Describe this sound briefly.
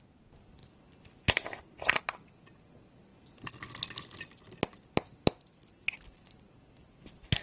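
Small plastic bottles and containers being handled: caps clicking open, and sprinkles and beads rattling as they are shaken out onto clear slime. The clicks and rattles come in short groups with quiet gaps between, the longest and densest group a rapid run of clicks.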